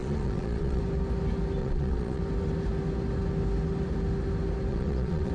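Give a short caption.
Cabin noise of an Airbus A319-132 taxiing, heard from inside by the wing: its IAE V2500 engines run at taxi power with a steady hum. Under the hum is a low, even rumble from the aircraft rolling along the taxiway.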